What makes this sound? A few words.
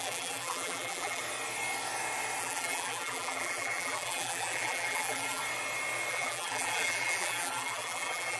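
hair dryer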